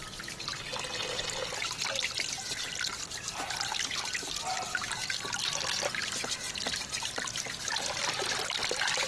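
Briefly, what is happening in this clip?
Water running from a tap into a plastic basin of water, trickling and splashing steadily as hands rub and rinse items under the stream.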